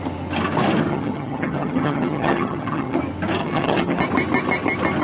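Hydraulic rock breaker (SHS 81) on a JCB JS 215 excavator hammering its chisel into rock with rapid blows, over the steady running of the excavator's engine.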